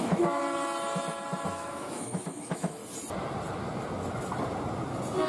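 KRL Commuterline electric commuter train running along the track with its wheels clacking over the rail joints. Its horn sounds one steady blast of about two seconds near the start, and a second blast begins near the end.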